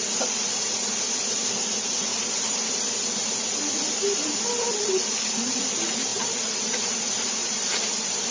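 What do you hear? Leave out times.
A steady hiss, with scattered light taps of a knife on a wooden chopping board as Malabar spinach stems are cut.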